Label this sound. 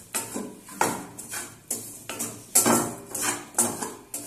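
spatula and pan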